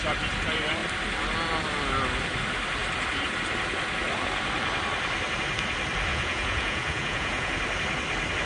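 A vehicle engine idling steadily nearby, a constant low rumble, getting louder near the end.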